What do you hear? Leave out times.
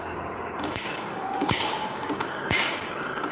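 A kitchen knife slicing a red onion on a stone countertop, the blade knocking sharply on the counter with each cut: a handful of irregular knocks.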